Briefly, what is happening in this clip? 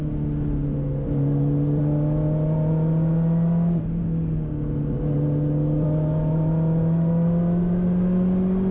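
Lotus Elise engine heard from inside the cabin, pulling up through the revs in repeated runs, the pitch dropping sharply at each upshift.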